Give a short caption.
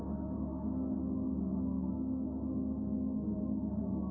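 Large symphonic gong played continuously with two soft mallets, making a dense, sustained wash of many overlapping tones.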